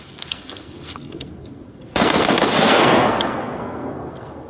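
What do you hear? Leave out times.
Rifle fire.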